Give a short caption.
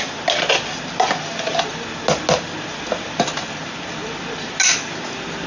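Plastic container of thickened cream being squeezed upside down over a bowl: irregular clicks and crackles of the plastic.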